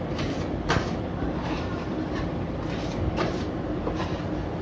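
Metal putty knife scraping across a plastered wall in a series of short strokes, about two a second, the sharpest about a second in.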